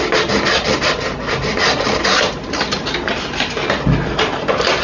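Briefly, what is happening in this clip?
A slip of paper being slid to and fro between a CR-10 3D printer's nozzle and its glass bed, giving faint, irregular scratching strokes as the nozzle just grips it. This is the paper test for a level bed.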